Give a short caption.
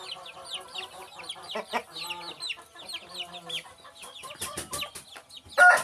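Chicken-yard sounds.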